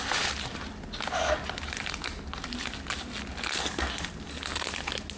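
Paper packaging around a knife crinkling and rustling as it is handled, in irregular small crackles and taps.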